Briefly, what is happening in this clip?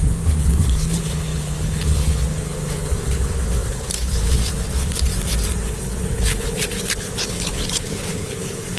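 A knife cutting open a large fish on a wooden chopping block.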